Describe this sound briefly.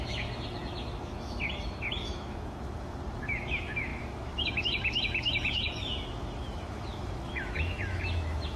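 Songbirds singing in the early-morning dawn chorus.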